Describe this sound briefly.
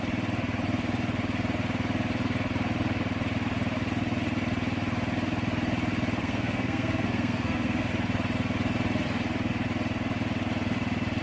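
Engine of an orchard aerial work platform running steadily at a constant speed.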